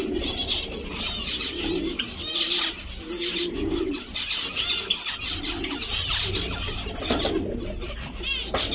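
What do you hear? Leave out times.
A flock of zebra finches calling constantly while feeding, with many overlapping short, high chirps and beeps. A lower, repeated call runs underneath.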